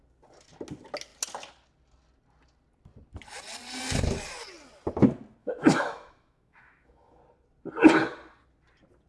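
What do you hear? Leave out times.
A laptop's bottom cover being pressed and snapped into place, giving a run of sharp clicks and knocks as its clips seat.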